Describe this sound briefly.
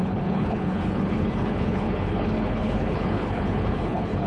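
Scania K230UB bus's five-cylinder diesel engine and ZF Ecomat automatic gearbox running at a steady cruise, heard from inside the passenger cabin with road noise and a faint steady whine. Short high beeps sound several times.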